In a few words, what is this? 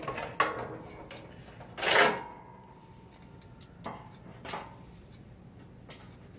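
sheet metal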